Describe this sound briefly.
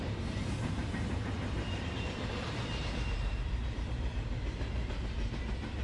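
Loaded double-stack intermodal well cars of a freight train rolling past, a steady rumble of steel wheels on rail.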